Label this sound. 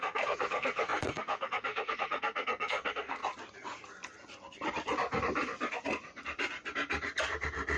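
rain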